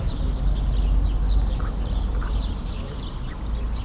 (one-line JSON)
{"title": "Schopenhauerstraße, Weimar, Germany - Man and Nature", "date": "2020-07-23 16:25:00", "description": "*Listen with headphones for best acoustic results.\nAn acoustic demonstration of urban design and planning involving natural installations. This place has been designed with tress on the periphery with dotted trees and quadratic floral-scapes in the forecourt which makes it noticeably vibrant with bird life.\nMajor city arrivals and transits take place here. Stereo field is vivid and easily distinguishable.\nRecording and monitoring gear: Zoom F4 Field Recorder, LOM MikroUsi Pro, Beyerdynamic DT 770 PRO/ DT 1990 PRO.", "latitude": "50.99", "longitude": "11.33", "altitude": "237", "timezone": "Europe/Berlin"}